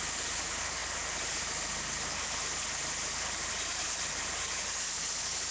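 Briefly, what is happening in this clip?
Power washer running steadily.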